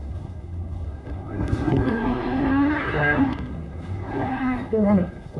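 Holstein-Friesian cattle mooing: one long call of about two seconds, starting about a second in and dropping in pitch as it ends.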